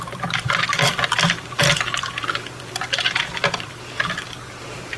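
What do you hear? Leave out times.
Ice cubes clinking and rattling against the sides of a plastic tumbler of iced tea as it is stirred with a straw.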